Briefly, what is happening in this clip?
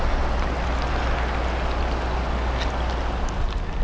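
Swollen floodwater of a river rushing steadily, with a steady low rumble underneath.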